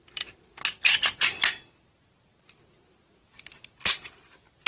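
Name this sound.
pistol slide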